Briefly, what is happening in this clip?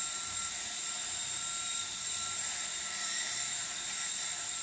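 Electric shaver running with a steady whine, held against a man's chin and jaw to cut his beard.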